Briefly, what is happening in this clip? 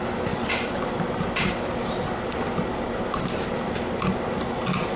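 Scattered small plastic clicks and taps as an old smoke alarm's wiring harness and its wire nuts are handled and pulled free of the electrical box, over a steady low hum.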